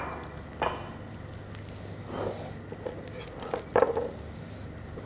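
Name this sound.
plate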